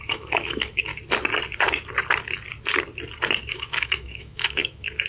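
Close-miked chewing of sticky Korean rice cakes (tteokbokki) in spicy sauce: a quick, irregular run of short, wet mouth clicks, about four a second.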